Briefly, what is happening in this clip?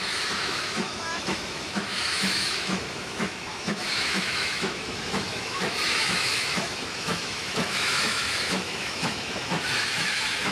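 Two steam locomotives double-heading a train, BR Standard 5MT 4-6-0 No. 73050 and 9F 2-10-0 No. 92212, working past with rhythmic exhaust beats and hissing steam.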